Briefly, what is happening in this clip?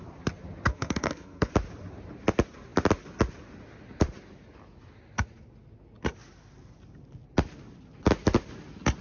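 Aerial fireworks going off in quick succession: many sharp bangs and pops from launches and shell breaks.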